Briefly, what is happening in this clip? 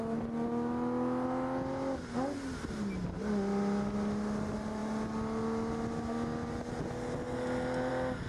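1960 Ferrari 250 Cabriolet Pininfarina's V12 engine pulling under acceleration. Its pitch climbs.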